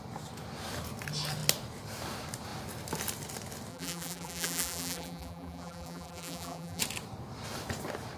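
Clear plastic wrap being picked at and peeled off a cardboard headphone box, crinkling and crackling in short, irregular bursts with sharp snaps, the loudest about one and a half seconds in and again near the end.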